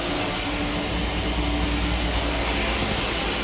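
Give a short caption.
Steady low rumble of an LIRR M9 railcar heard from inside its restroom.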